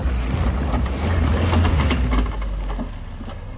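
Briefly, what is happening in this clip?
New Suzuki Jimny's engine working hard under load as it climbs a rough grassy track, a deep steady rumble with crackle from the tyres churning dirt.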